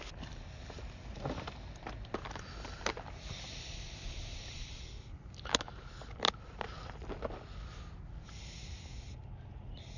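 Footsteps through grass and the rustle of clothing and fishing gear, over a steady low rumble; a few sharp clicks of gear being handled around the middle.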